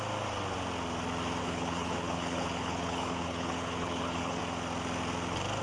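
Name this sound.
lawn mower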